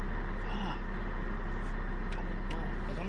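Steady low rumble of a car idling, heard from inside the cabin. A faint voice comes in briefly near the end.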